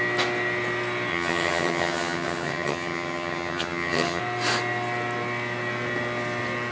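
Steady hum of an industrial netting sewing machine's motor running without stitching, holding several fixed tones. A few soft clicks and two short rustles, about four and five seconds in, come from vinyl tape and netting being handled at the machine.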